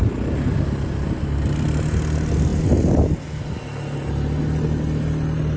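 Quad ATV engine running as a steady drone, swelling louder about three seconds in and dropping back sharply, then holding steady again.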